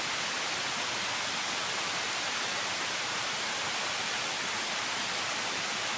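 Steady, even hiss of night-time outdoor ambience, unchanging and with no distinct sounds in it.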